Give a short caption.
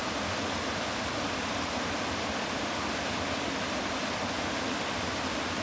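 Small waterfall on a stream, a steady, even rush of falling water.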